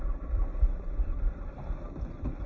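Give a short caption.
Radio-controlled MST CFX scale crawler driving off-road: its small electric motor and gears run under a low, uneven rumble.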